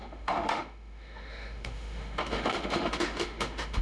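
Hard plastic parts of a Bruder toy garbage truck clicking and clattering as they are handled, with a few sharp clicks early and a quick run of them in the second half.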